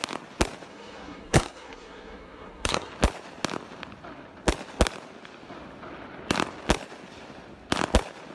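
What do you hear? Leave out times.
Multi-shot consumer fireworks cake firing.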